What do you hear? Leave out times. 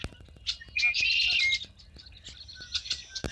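Dawn chorus of marsh birds picked up by a parabolic dish microphone: many overlapping chirps and slurred whistled calls.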